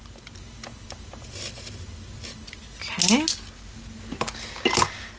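Snap-off utility knife slitting the tape around the edge of a round pulp-board box: faint scraping with small ticks, then a sharp click near the end.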